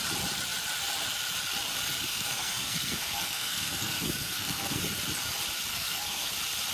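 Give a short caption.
Steady wind rushing over a selfie camera's microphone on a moving sky cycle high on its cable, an even noise that stays at one level throughout.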